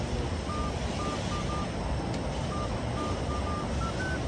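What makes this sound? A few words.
beeping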